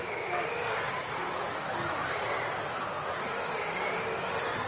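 Several electric RC off-road buggies racing together: a cluster of high-pitched motor whines gliding up and down as the cars accelerate and brake, over a steady hiss, echoing in the large hall.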